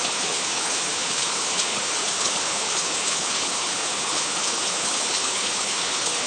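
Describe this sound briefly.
Heavy monsoon rain pouring down steadily, a constant even hiss that neither builds nor eases.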